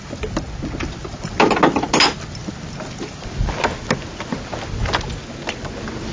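Gear being handled aboard a wooden sailing yacht: a quick cluster of clattering knocks about two seconds in, then a few lighter taps.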